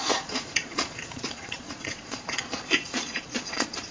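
A person chewing a mouthful of breaded chicken strip (Domino's Chicken Strippers), the coating crunching in soft, irregular crackles.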